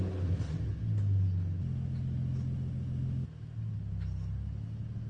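Infiniti G35's 3.5-litre V6 starting up. It catches and flares in revs at once, runs at a fast idle, then drops to a lower, steady idle a little under three and a half seconds in.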